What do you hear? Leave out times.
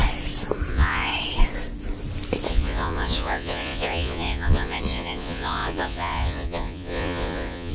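Soft whispering by a woman while a hairbrush is drawn through long hair.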